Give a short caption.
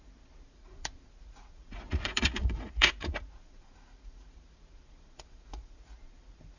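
Small plastic Plus-Plus building pieces clicking together as they are pressed into place by hand: scattered light clicks.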